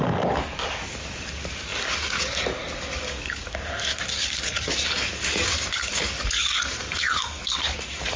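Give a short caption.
Soft, snowy freezer frost crunching as it is scraped and scooped out by a gloved hand and eaten. It comes in several loud spells of crunching.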